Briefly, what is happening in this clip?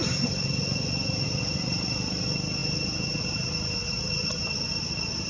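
Steady high-pitched drone of forest insects, holding two or three unchanging pitches, over a low steady rumble.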